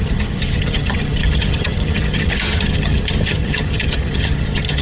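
Steady low drone of a small engine-driven generator running on the boat, with scattered light clicks and taps from gear being handled on board.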